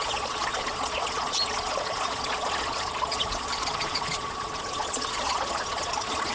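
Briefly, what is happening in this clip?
Running water flowing in a steady, even rush, with a faint steady high tone underneath.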